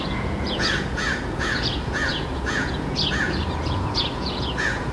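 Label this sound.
crow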